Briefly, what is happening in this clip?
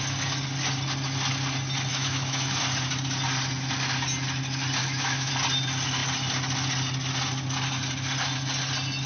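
New Holland TT50B tractor running steadily under load while driving a PTO flail mulcher that shreds pruned vine canes. A constant low engine hum sits under a dense rushing noise from the mulcher's spinning rotor and the chopped canes.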